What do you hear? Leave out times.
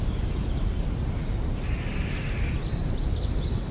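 Small birds chirping and twittering in many quick, high bursts over a faint, steady outdoor background noise.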